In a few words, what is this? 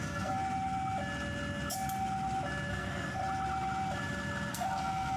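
level crossing alarm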